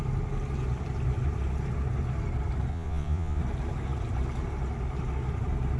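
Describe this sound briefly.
Small fishing boat's engine running steadily.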